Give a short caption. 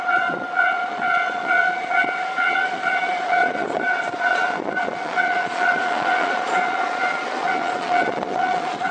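Japanese railway level-crossing warning bell ringing steadily while a Shin-Keisei electric train runs in over the points.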